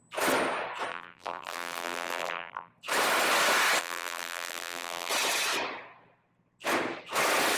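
Half-inch impact wrench with a 1-1/8 inch socket hammering the APU mounting-bracket bolts tight against the truck's frame rail. It goes in several bursts: short ones in the first two seconds, a long run of nearly three seconds in the middle, and another near the end.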